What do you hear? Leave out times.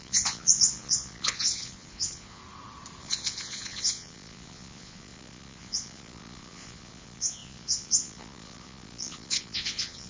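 Pomeranian puppy splashing in a pot of muddy water.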